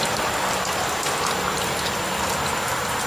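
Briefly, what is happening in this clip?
Steady running, splashing water with many small crackling ticks.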